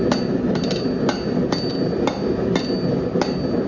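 Hand hammer striking a red-hot steel bar on an anvil, about two to three blows a second, with a steady high ring between the blows: the bar is being hot-bent over the anvil in a forging bending operation.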